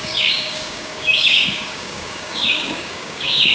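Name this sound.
bird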